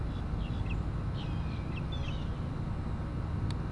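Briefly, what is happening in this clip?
Steady low outdoor rumble with a faint hum.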